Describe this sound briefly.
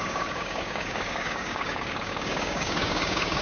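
Vehicle engines idling steadily.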